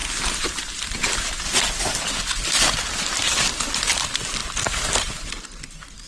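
Dry leaves and twigs rustling and crackling with many sharp snaps, as from moving and picking through forest litter around a log. The rustling eases off near the end.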